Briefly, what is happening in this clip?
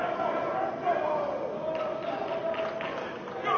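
Indistinct shouting of coaches and players running a football workout drill in a large indoor practice hall, voices calling over one another, with a few sharp hits or claps among them.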